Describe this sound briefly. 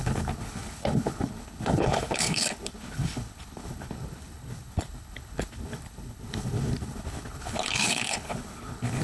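Braided fishing line being pulled through windshield urethane with a socket extension as a handle: scattered short scrapes and clicks as the line saws through the glue and the tool shifts in hand.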